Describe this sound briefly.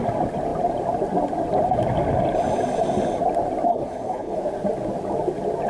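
Scuba diver breathing through a regulator underwater, heard through the camera housing.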